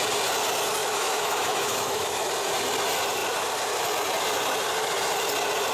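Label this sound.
passenger train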